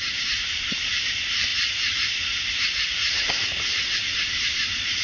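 Steady night chorus of insects such as crickets, a dense continuous trill with a fast even pulsing in its highest part.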